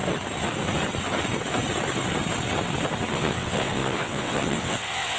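Band sawmill running while sawing dry bengkirai (yellow balau) timber: a dense, steady mechanical rattle and hiss. About four and a half seconds in, the low rumble drops away and a brighter, higher hiss takes over.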